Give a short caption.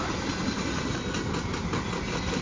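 Freight cars of a manifest train (boxcars and covered hoppers) rolling past close by: a loud, steady rumble of steel wheels on rail with rapid clicking over the joints, and a faint high squeal from the wheels coming and going.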